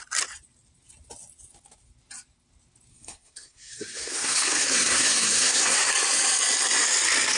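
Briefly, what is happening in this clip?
Steel hand trowel scraping across wet, fresh concrete as a slab is finished by hand. There are three long stretches of scraping with quiet gaps between them.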